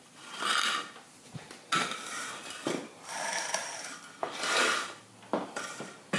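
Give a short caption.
A series of irregular knocks and clattering handling sounds, about a dozen, unevenly spaced.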